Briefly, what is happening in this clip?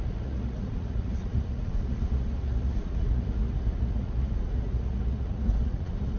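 Inside the cabin of a Honda Odyssey Absolute (RB3) minivan driving slowly: a steady low rumble of engine and tyres.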